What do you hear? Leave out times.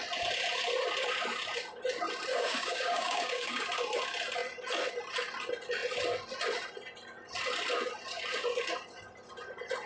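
Bench drill press running with a small bit side-cutting a hand-held block of red angsana wood to trim it. Repeated bursts of rasping cutting come over the motor's hum, with short lulls between passes.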